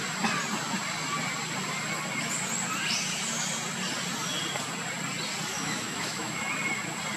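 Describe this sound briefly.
Steady background hum and hiss with a few faint, short high chirps scattered through it and a couple of small clicks.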